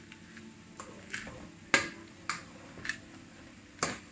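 A spatula knocking and scraping against a frying pan while stirring rice: about six irregular clicks, the sharpest about two seconds in.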